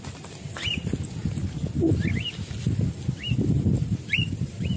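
Wind buffeting the microphone in gusts, with about six short chirps from a small bird, each rising then dropping in pitch.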